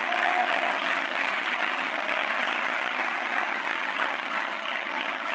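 Church congregation applauding steadily, with a few faint voices calling out over it; the clapping dies down near the end.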